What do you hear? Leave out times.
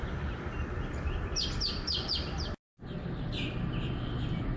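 Birds calling: runs of short, rapid chirps repeated in quick groups, over a steady low background rumble.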